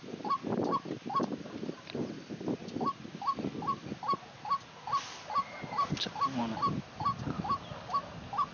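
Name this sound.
animal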